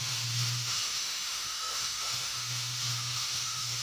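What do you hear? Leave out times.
Shredded vegetables (carrot, potato and onion) frying in oil in a nonstick wok, with a steady sizzle as a plastic spatula stirs and turns them. A low steady hum runs underneath.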